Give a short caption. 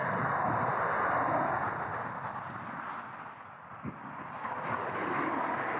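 Cars passing on a motorway.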